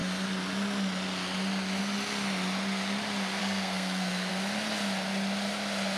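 Pro Stock pulling tractor's turbocharged diesel engine running flat out under full load while it drags the pulling sled. It makes a loud, steady drone whose pitch wavers only slightly.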